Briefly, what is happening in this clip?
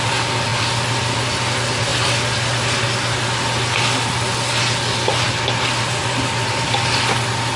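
Pork and mixed vegetables sizzling in a hot metal wok as they are stir-fried with a wooden spatula, a steady frying hiss with scattered scrapes and taps of the spatula against the pan.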